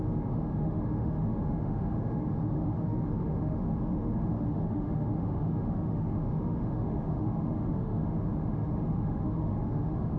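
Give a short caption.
Jet airliner cabin noise from a Boeing 777-300ER with GE90 engines: a steady, loud rush of engine and airflow noise with a few faint steady hums, the engines running at a constant setting in flight.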